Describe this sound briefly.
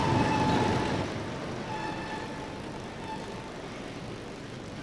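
A large indoor audience sitting down: a dense rustle and shuffle with a low murmur of voices.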